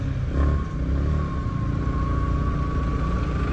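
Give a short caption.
Yamaha motorcycle engine pulling as the bike speeds up on a dirt road.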